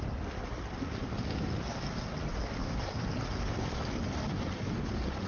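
Wind blowing hard across the microphone in a steady, gusting rumble, with surf washing against the rocks underneath.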